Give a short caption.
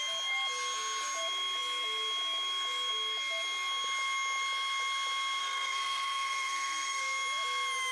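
DeWalt thickness planer motor running with a steady high-pitched whine, sagging briefly in pitch and recovering a few times as it takes load.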